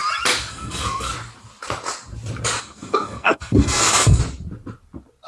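Men laughing hard in breathless bursts with short pauses, dying down about four and a half seconds in.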